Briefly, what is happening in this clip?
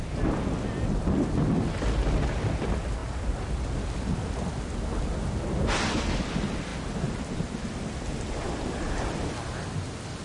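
Wind gusting and rumbling on the microphone over the rush of surf.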